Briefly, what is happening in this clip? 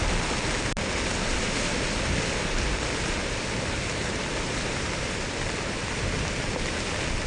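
Rough sea surf breaking and washing against lava rocks, a steady rush, with wind on the microphone.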